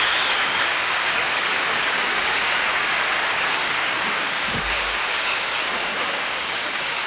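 Audience applauding steadily after an introduction, easing off slightly toward the end.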